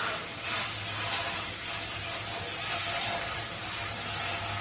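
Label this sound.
tap water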